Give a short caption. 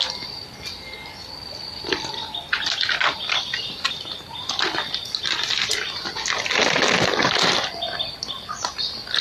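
Farmed frogs croaking.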